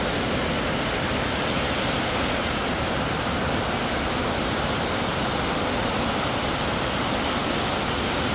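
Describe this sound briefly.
Ssangyong Falls, a mountain waterfall, cascading down steep rock slabs: a steady, unbroken rush of falling water.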